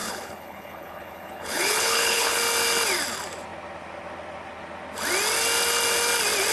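Small electric motor of an AGV 575 model train driving unit whining as it runs on track power fed through a home-made test pickup bogie. The tail of one run winds down at the start, then the motor spins up, holds a steady pitch and winds down again twice, the second run longer.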